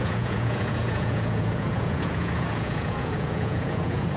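Busy street ambience: steady traffic with an engine idling as a low drone, mixed with indistinct chatter of people passing.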